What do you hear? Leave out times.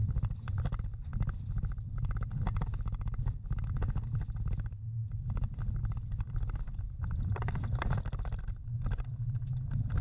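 Vehicle driving over a rough dirt track, heard from inside the cabin: a steady engine and tyre rumble with frequent knocks and rattles from the bumps.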